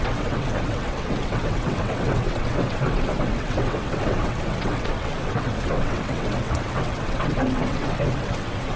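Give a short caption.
Steady rain falling, a dense patter of drops that swells and eases slightly.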